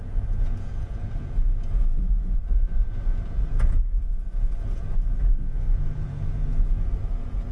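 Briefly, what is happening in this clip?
Timber truck's diesel engine running under load from its hydraulic log-loading crane: a heavy steady rumble that swells and eases several times as the crane works, with a thin steady whine above it.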